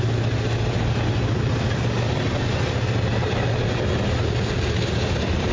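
Freight train's covered hoppers rolling past close by: a steady rumble and rattle of wheels on the rails over a low steady drone.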